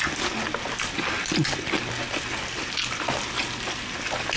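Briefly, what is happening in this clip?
Close-miked eating: wet chewing of lettuce wraps and mouth sounds, with scattered sharp clicks from chopsticks and plastic containers, over a steady faint hiss.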